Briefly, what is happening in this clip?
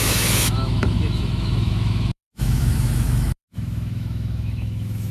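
A heated pressure washer's engine runs steadily under the hiss of its spray wand.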